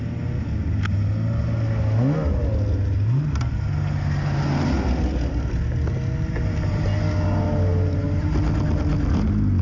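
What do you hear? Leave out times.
Snowmobile engines.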